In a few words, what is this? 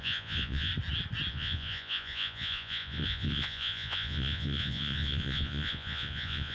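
frogs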